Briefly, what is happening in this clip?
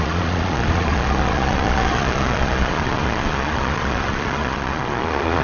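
German two-tone emergency sirens (Martinshorn) from several ambulances and emergency doctor cars, their alternating high-low notes overlapping out of step, over engine and road traffic noise.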